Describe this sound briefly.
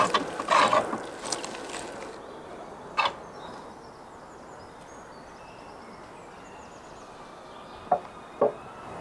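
Knife and metal skewers knocking and clinking as grilled meat is cut and served onto a plate.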